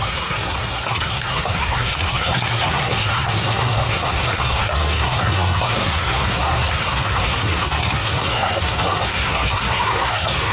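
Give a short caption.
Small pond fountain spraying thin jets of water that fall back onto the pond surface: a steady splashing of water.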